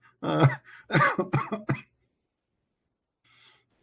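A man laughing hard and coughing, in five or so short bursts over about the first two seconds, then quiet.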